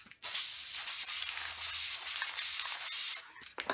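Aerosol spray-paint can spraying black paint through a stencil: a steady hiss for about three seconds that cuts off, followed near the end by a brief rustle as the taped stencil is peeled up.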